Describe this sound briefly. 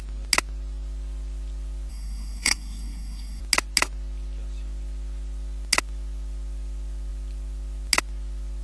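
Computer mouse button clicking: seven sharp single clicks at irregular intervals, two of them in quick pairs, over a faint steady electrical hum.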